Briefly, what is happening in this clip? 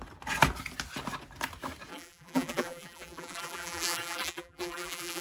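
Cardboard box and paper being handled: irregular tearing, crinkling and rustling of paper and cardboard as a paper wall calendar is taken out and unrolled, with a few short pauses.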